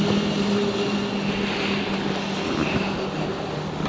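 A steady low motor hum, even in level, with a light haze of outdoor noise.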